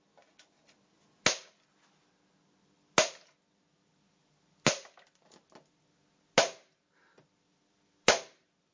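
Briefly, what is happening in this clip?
High-voltage capacitor bank discharging through a spark gap into water in a plastic cup (electrohydraulic shock), giving sharp cracks like cap-gun shots.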